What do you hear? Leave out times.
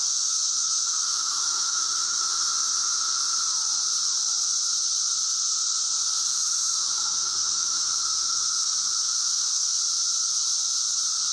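Dense chorus of Brood XIII seventeen-year periodical cicadas.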